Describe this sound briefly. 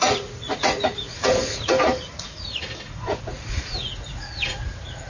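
Chickens clucking in short, separate calls.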